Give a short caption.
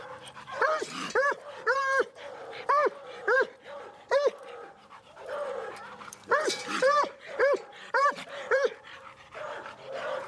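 Walker coonhound barking hard at a raccoon in a wire trap: short, sharp barks fired in quick runs of several at a time, with brief pauses between the runs.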